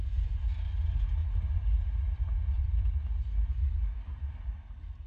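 Steam locomotive W22 and its tender rolling slowly past at close range: a steady low rumble with a light hiss, growing quieter over the last second and a half.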